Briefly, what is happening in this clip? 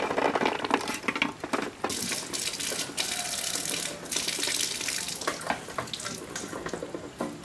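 Muscovy ducks dabbling their bills in a basin of water, a dense patter of wet clicks.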